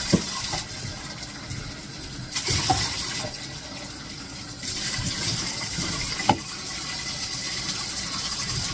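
Running water filling a bathtub and splashing as a dog is rinsed with a plastic scoop. The water swells louder twice, with three sharp knocks.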